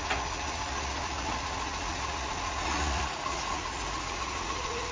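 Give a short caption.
Side-loading garbage truck idling while its automated arm lifts and tips a wheelie bin into the hopper, with a few sharp bangs from the bin and arm.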